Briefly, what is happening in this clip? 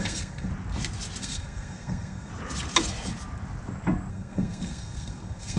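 A handful of light, scattered clicks and knocks of hand tools and metal brake parts being handled at the front brake caliper while its piston is pushed back, over a faint steady low hum.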